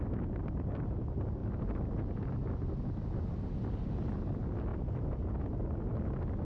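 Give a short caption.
Wind buffeting the microphone and road rumble from a car driving along a paved mountain road, with many small clicks scattered through the steady noise.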